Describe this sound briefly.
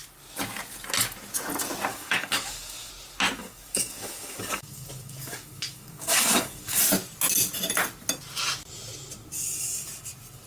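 Plastic battery-pack case and its cylindrical lithium cells being handled on a rubber workbench mat.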